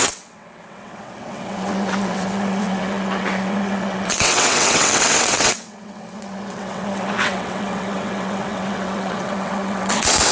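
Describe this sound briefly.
MIG welder arc running as a steel hinge bracket is welded to a furnace lid. There are two short welds.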